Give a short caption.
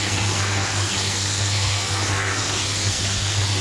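Engine-driven pressure washer running, its motor droning steadily under the hiss of the lance's jet hitting block paving.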